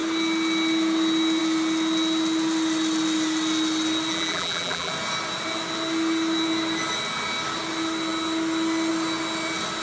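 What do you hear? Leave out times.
Motor of an experimental closed-loop vacuum cleaner running at full speed with a steady whine.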